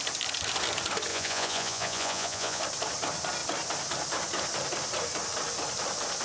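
Roller coaster train rattling along its steel track, the wheels clattering in a dense run of clicks over a steady hiss of wind and rolling noise.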